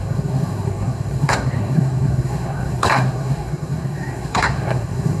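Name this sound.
spoon and pan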